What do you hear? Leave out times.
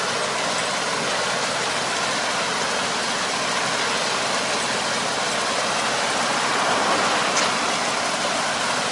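Tractor engine running as its rear-mounted drive harrow churns through a flooded rice paddy, puddling the mud and water: a steady wash of engine and water noise.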